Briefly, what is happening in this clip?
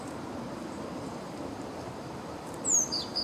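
Male great tit singing.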